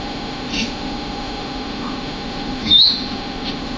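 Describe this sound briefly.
African grey parrots calling now and then: short whistles that glide up and down, a quick trill, and a few harsh squawks, over the steady hiss of rain falling on the aviary.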